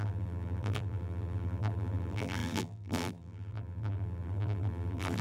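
Cordless impact driver run in a few short bursts, tightening the door latch mounting screws, over a steady low hum.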